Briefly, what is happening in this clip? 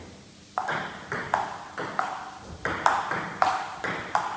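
Table tennis rally.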